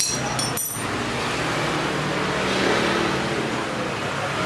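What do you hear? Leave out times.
Steady road traffic noise.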